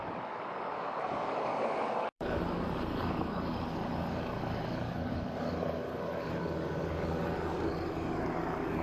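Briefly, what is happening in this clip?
Helicopters flying low overhead: a steady, loud rotor and engine sound with a higher whine.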